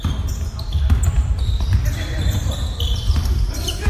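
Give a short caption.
A basketball being dribbled and bouncing on a gym court during play.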